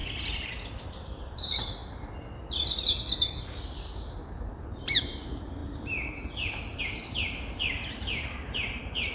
Soundscapes > Nature
Spring Birdsong & Wind
I'm not sure exactly what birds are calling here, but on the day I saw a lot of blue tits, robins, and blackbirds (UK)
birds, birdsong, blackbird, forest, nature, robin, spring, summer, wind